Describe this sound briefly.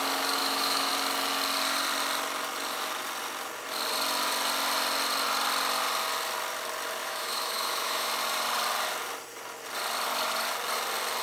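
Drill press running steadily while its bit cuts holes through a steel mounting plate.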